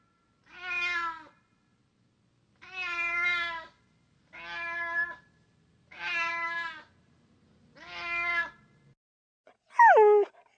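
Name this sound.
fishing cat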